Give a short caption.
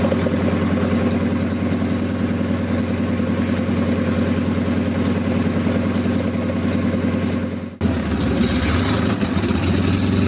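Juka Experimental (Su-26) aerobatic plane's radial engine idling steadily on the ground, propeller turning.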